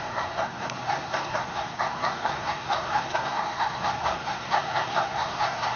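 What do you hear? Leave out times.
HO scale model steam locomotive running with a train of ore cars.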